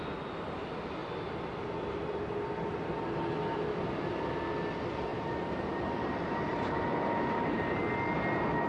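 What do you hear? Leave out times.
Boeing 777 twin jet engines at takeoff thrust during the takeoff roll.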